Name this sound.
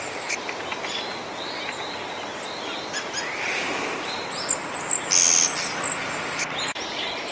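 bird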